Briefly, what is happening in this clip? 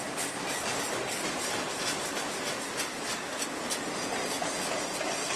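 Freight train of multilevel autorack cars rolling past close by: a loud, steady rumble and rattle of steel wheels on rail.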